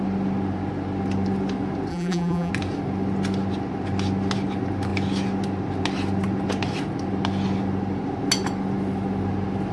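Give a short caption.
A spoon pressing thick avocado paste through a plastic mesh sieve: soft scraping and squishing with scattered sharp clicks of the spoon against the strainer.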